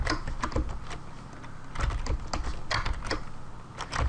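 Typing on a computer keyboard: irregular runs of quick key clicks, with a brief pause about one and a half seconds in.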